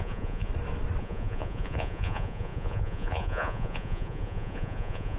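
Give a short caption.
A spatula stirring and folding thick, creamy chicken pot pie filling with peas in a bowl: wet squelching with irregular taps and scrapes against the bowl.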